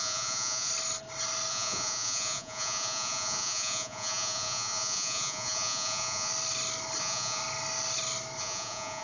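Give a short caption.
Cam grinding machine's abrasive wheel grinding a lobe of a Honda SOHC VTEC camshaft.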